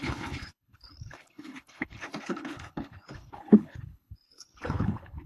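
Water and fish splashing into a metal bucket as a basket trap is emptied, cutting off under a second in. Then come scattered knocks and splashes from a wooden paddle on a small wooden boat, with one sharp knock in the middle, and three short high chirps.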